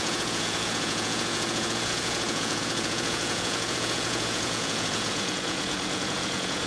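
ASP 61 glow (nitro) engine of a 60-size RC Edge 540 plane running steadily at idle, freshly hand-started by flipping the propeller after sitting unused for months.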